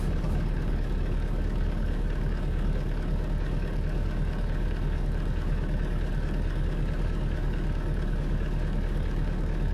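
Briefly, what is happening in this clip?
1997 Isuzu Cubic city bus diesel engine, heard from inside the cabin, idling steadily.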